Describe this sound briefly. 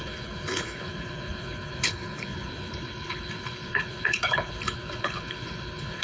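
Close-up eating sounds.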